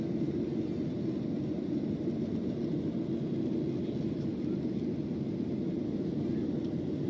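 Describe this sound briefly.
Steady cabin noise inside a jet airliner at cruise: the engines and the rush of air along the fuselage give an even, low drone that does not change.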